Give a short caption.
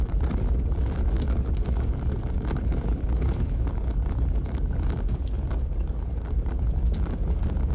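A 4x4 vehicle crawling over a rough trail: a steady low engine drone whose pitch rises and falls, with frequent knocks and rattles.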